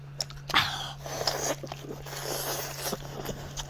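Close-miked eating of a sauce-covered roast pork rib: chewing and biting, with many small clicks and a louder bite about a second in. A steady low hum runs underneath.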